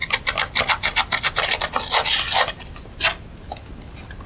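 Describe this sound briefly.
A tool scraping pressed eyeshadow out of the pans of a plastic palette: runs of quick scratchy strokes, several separate bursts of them.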